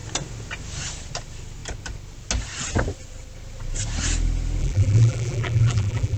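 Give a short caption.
Sound of a car manoeuvring slowly, heard inside the cabin through a dashcam's microphone: scattered faint clicks.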